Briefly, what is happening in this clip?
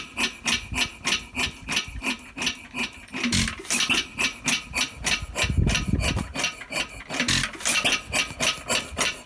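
1922 3hp Bates & Edmonds Bull Dog single-cylinder hit-and-miss engine running.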